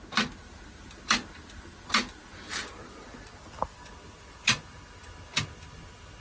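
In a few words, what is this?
clicks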